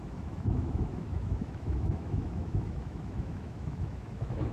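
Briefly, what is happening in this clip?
Steady heavy rain with thunder rumbling low and long.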